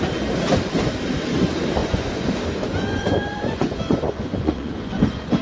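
Diesel passenger train running, heard from on board: a steady rumble of wheels on rail with scattered clicks over the track, and a faint brief high squeal from the wheels about two and a half seconds in.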